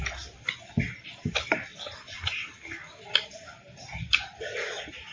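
Close-miked eating sounds: chewing of raw leafy greens and grilled fish, with sharp wet mouth clicks and smacks at irregular intervals, a few each second.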